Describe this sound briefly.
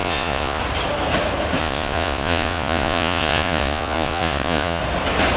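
LDH diesel-hydraulic shunting locomotive running at low speed with freight wagons, its engine a steady low hum that grows louder as it approaches.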